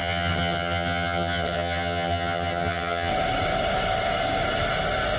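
Diesel truck engine running steadily, a loud even rush of noise with a steady whine over it.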